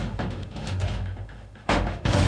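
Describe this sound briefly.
Sheet-metal cabinet doors being pulled and banged.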